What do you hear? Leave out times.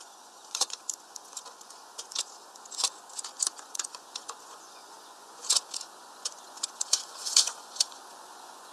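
Small birds feeding at a seed feeder.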